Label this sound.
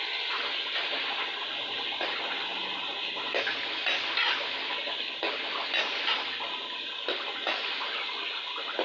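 frying food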